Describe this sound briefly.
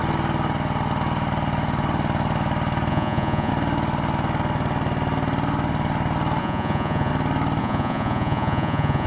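Single-cylinder diesel engine of a two-wheel walking tractor running steadily under load while the tractor is bogged in deep mud with a loaded trailer.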